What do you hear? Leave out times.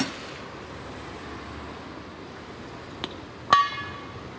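Fire engine's engine and pump running steadily while its water tank is refilled from a street hydrant, with several sharp metallic clinks from hose couplings and hydrant fittings being handled.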